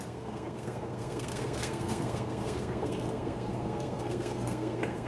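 A metal cookie sheet loaded with foil-wrapped sweet potatoes being slid onto an oven rack, with a few short scrapes and clinks of metal on metal. A steady hum runs underneath.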